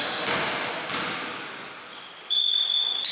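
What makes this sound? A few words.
basketball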